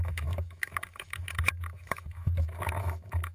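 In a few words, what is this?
paintball marker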